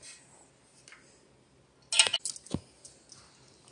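A quick cluster of small clicks and clinks a little over two seconds in, ending with a sharper knock: screws and washers being handled in a steel magnetic parts tray.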